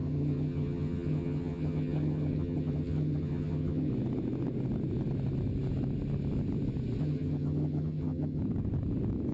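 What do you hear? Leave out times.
Honda Rancher 420AT ATV's single-cylinder four-stroke engine running as the quad is ridden, its note rising and falling with the throttle.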